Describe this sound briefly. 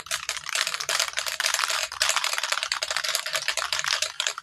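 Diton aerosol spray paint can being shaken hard, the mixing ball inside rattling in rapid clicks.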